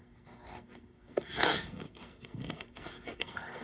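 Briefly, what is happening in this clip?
Hatching eggs and fingers rubbing against a foam egg-shipping insert as eggs are lifted out and pressed back into its slots: soft scratchy rubbing and light clicks.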